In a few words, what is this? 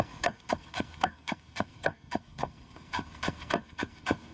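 cleaver chopping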